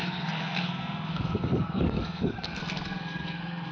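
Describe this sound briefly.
An engine running steadily with a low, even hum.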